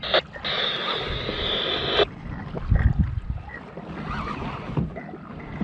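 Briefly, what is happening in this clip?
Wind buffeting the microphone and water slapping against a plastic kayak hull.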